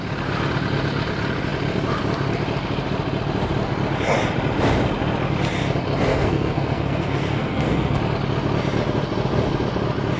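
Motorcycle engine running steadily while under way, with a constant rush of wind noise on the microphone.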